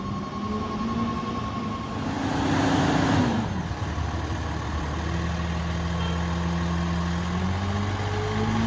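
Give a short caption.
Peterbilt 337 diesel garbage truck with a New Way Viper rear-loader body working its hydraulic packer: the engine revs up and settles back several times as the blade cycles, with carts knocking against the hopper. A steady high-pitched beeping runs through about the first two-thirds, the warning that the body has reached full capacity.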